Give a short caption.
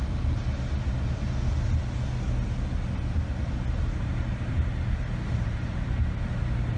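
Steady low rumble of a vehicle driving at motorway speed, heard from inside the cab: engine drone with tyre noise on a wet road.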